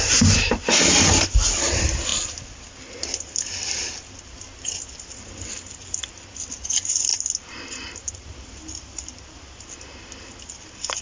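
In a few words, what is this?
tortoise eating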